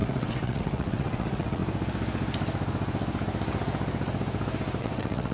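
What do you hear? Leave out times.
Steady low drone of an engine running evenly.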